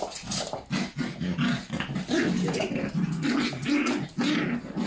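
Yorkshire Terriers, puppies and their mother, play-growling in short repeated bursts as they tussle, starting about half a second in.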